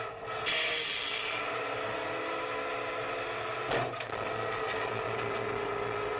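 Train horn sounding one long steady chord, with a burst of hiss about half a second in. About three and a half seconds in, a single sharp crash as the train strikes a vehicle on the crossing, the horn carrying on through it.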